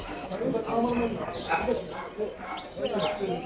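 Dogs barking and yipping in short bursts amid background chatter of people talking.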